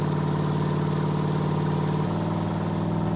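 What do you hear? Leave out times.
Tow boat's engine running steadily at speed.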